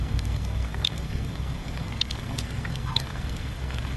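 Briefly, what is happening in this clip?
Steady rain falling.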